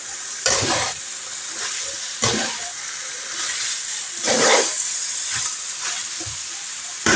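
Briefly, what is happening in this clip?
Instant noodles frying in a frying pan with a faint steady sizzle.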